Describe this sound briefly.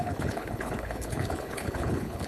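A train's engine running steadily.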